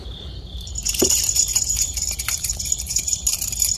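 Kittens scrambling and pouncing on a fabric mat after feather wand toys: soft rustling with light scratchy taps and clicks, starting about a second in.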